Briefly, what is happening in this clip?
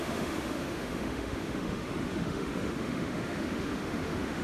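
Ocean surf breaking and washing up a sandy beach, its wash swelling and easing with the waves, with wind rumbling on the microphone.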